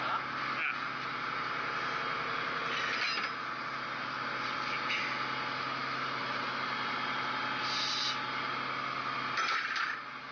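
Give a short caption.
A boat engine running with a steady low drone.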